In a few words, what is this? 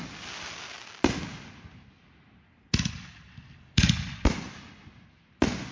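fireworks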